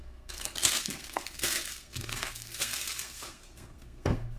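Crinkling and rustling of foil trading-card pack wrappers and a card box being handled, in several short bursts.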